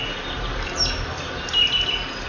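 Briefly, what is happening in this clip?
A bird singing.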